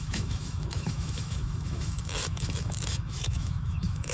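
Dry bamboo leaves and forest-floor litter rustling and crackling in scattered small clicks over a low steady rumble, with one louder rustle near the end.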